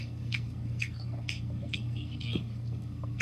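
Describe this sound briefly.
Close-up mouth sounds of someone chewing noodles.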